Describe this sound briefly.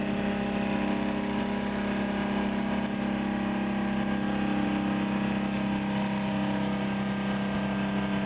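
Experimental ReGenX regenerative-acceleration generator, with one of its coils run as a motor through a commutator, spinning at a constant speed. It gives a steady mechanical hum with a strong low note and a higher whir, unchanging throughout.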